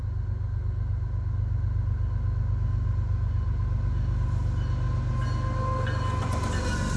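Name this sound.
freight train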